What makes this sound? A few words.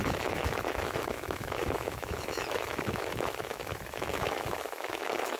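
rain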